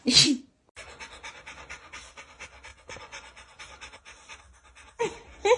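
A Rottweiler panting quickly and rhythmically, mouth open and tongue out. Near the end, short pitched voice-like sounds come in over the panting.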